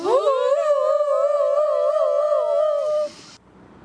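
A person's voice imitating an outdoor tornado warning siren: a wail that rises at the start, then holds with a slight wavering for about three seconds before stopping.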